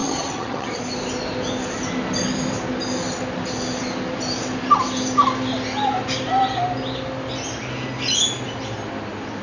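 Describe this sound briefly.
Butcherbird calling.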